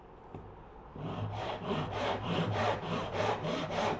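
Japanese hand saw with a coarser set of teeth cutting through a softwood block, starting about a second in. It gives quick, even rasping strokes, about five a second.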